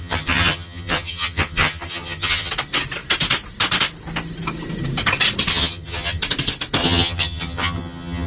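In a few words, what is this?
power tool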